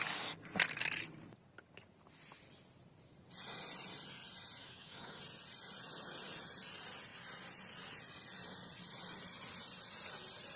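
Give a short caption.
Aerosol spray-paint can hissing as black paint is sprayed onto metal parts. It goes in bursts.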